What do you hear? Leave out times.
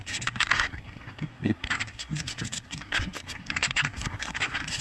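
Stiff plastic-bristle scrub brush working back and forth over small gold-plated motorcycle bolts in soapy water, making irregular scratchy strokes. Now and then there is a sharp click or knock as a bolt is handled or dropped into a plastic basin.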